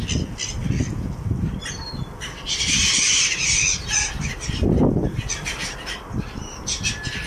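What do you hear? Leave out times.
A flock of gulls calling overhead, with harsh squawks coming again and again and overlapping.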